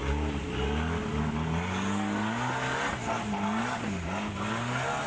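Off-road 4x4's engine revving under load. Its pitch climbs over the first two seconds, dips twice in the middle and rises again near the end.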